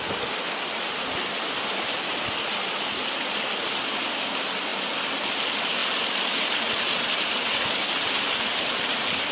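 Small waterfall with a steady rush of falling water, growing a little louder about halfway through.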